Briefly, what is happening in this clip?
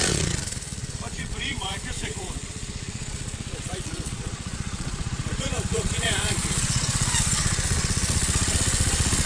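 Trials motorcycle engine running.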